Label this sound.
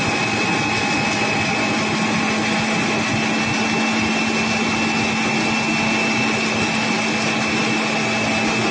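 blender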